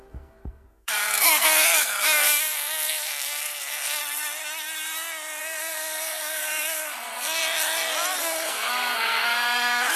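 A low pulsing intro beat cuts off about a second in, giving way to a nitro-powered 1/8-scale RC truggy's small glow engine running at high revs, its high-pitched whine rising and falling as the throttle is blipped and released during hard driving.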